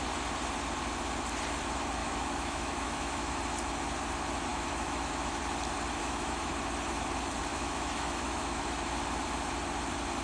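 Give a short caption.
Diesel engine of a slow-moving overhead-line work train running steadily at an even, low-revving pace while the contact wire is being laid.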